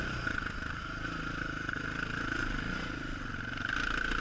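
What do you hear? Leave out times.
Sport ATV engine running under the rider while riding a sandy trail, the throttle opening and easing several times so the engine note surges and drops. A steady high whine runs under it throughout.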